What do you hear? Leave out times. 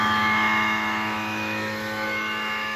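Woodworking planer running, its cutter block taking a light first pass along the face of a wooden snooker cushion rail to show up high and low spots.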